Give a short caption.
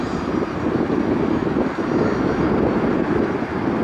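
Boeing 737's jet engines at takeoff thrust.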